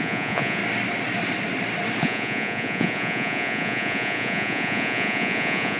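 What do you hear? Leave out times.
Automatic car wash's rotating brushes scrubbing across the car's body and windows, heard from inside the car as a steady churning swish with a few light knocks.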